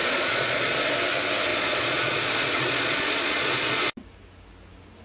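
Electric blender motor running for about four seconds, grinding a spice mix of garlic, turmeric and ginger, then switched off abruptly.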